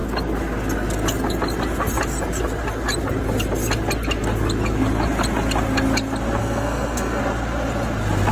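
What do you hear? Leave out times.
Heavy diesel engine of a bulldozer running under load.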